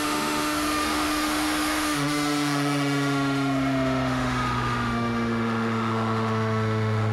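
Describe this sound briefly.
Honda Cub 90's small four-stroke single-cylinder engine running hard on the track, heard from the bike itself, with wind rushing over the microphone. The engine note climbs slowly as the bike gathers speed.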